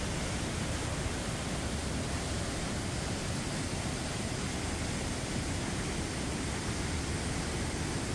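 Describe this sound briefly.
A river waterfall, whitewater pouring over rocks: a loud, steady rush of water that never lets up.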